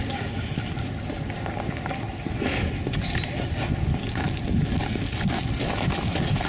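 Footsteps crunching on gravel and dirt as people walk along a road shoulder, getting louder and denser from about halfway, over a steady high-pitched tone.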